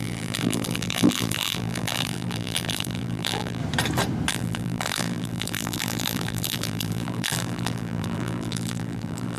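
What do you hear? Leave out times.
Irregular metallic clicks and clinks from the aluminium antenna tube and its bolted mast clamps being handled and fitted against a tripod mast. A faint steady low hum runs underneath.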